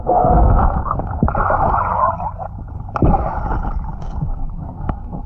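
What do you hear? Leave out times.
Muffled underwater sound of creek water, picked up through a GoPro's waterproof housing.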